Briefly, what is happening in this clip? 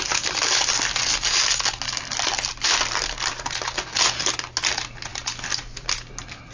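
Plastic foil wrapper of a 2021 Bowman baseball card pack being torn open and crinkled by hand, in two bouts of dense crackling.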